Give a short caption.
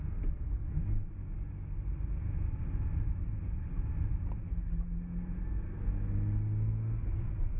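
Ferrari 365 GTB/4 Daytona's V12 engine accelerating under load, its pitch climbing in two long sweeps with a drop between them at a gear change.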